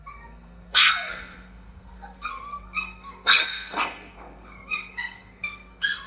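A husky-type puppy barking and yipping in a high voice. Two louder barks, about half a second in and near the middle, are mixed with a string of short yips.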